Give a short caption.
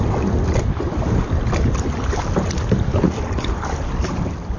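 Wind buffeting the microphone, over the splashing and dripping of a double-bladed paddle dipping in and out of the water as a sit-on-top kayak is paddled along.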